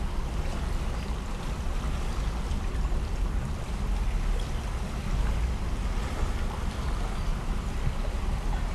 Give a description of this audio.
near / under pedestrian bridge to the maribor public swiming pool, river sounds and hum of the nearby hydro electric power plant. (SD702 + DPA4060)